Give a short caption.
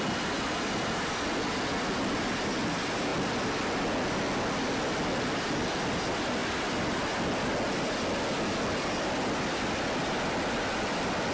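Steady, even roar of an F-35B's jet engine and lift fan in a vertical-landing hover, with a faint high whine over it.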